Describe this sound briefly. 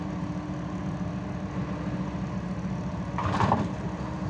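Diesel engine of a Hyundai 140 crawler excavator running steadily with a constant hum while it digs and loads earth. Scattered knocks and clatters of the bucket and falling soil come through.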